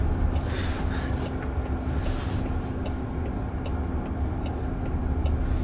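Turn-signal indicator ticking in the cabin of a Waymo Jaguar I-Pace, a regular run of sharp clicks a few a second as the car waits to turn left, over a low steady cabin hum.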